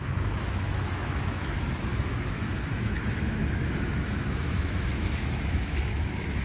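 Steady outdoor street ambience: low traffic rumble with wind on the microphone, after a brief dropout right at the start.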